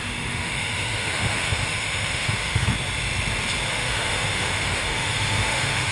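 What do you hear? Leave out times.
Motorcycle engine running at speed, heard through heavy wind rush on an onboard camera microphone.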